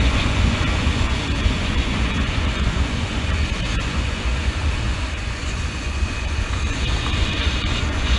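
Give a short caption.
Honda CB motorcycle riding at road speed: a steady engine rumble under wind noise on the onboard microphone.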